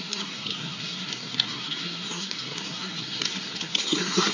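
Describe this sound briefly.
Steady trickling and splashing of water from a small bird-bath fountain, with scattered light ticks throughout.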